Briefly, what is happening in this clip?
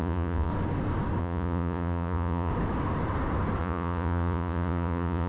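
Lorry driving at motorway speed: a steady drone of engine, tyres and wind with a constant low hum, unchanging throughout.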